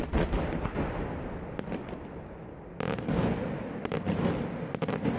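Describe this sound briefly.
Daytime fireworks display.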